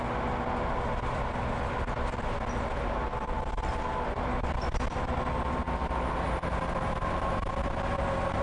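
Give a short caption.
Scania OmniCity single-deck bus heard from inside the passenger saloon while driving at speed. A steady engine and road drone runs throughout.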